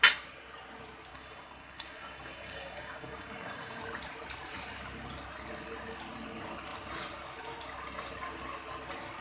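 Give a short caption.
Perforated metal ladle stirring thick chicken gravy in a metal kadai, knocking and scraping against the pan in a dozen or so sharp clinks, one ringing out briefly.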